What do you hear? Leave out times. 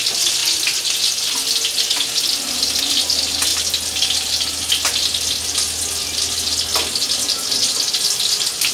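Battered chicken pieces deep-frying in hot oil in a metal wok.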